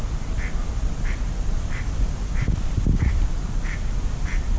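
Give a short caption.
Wind rumbling on the microphone.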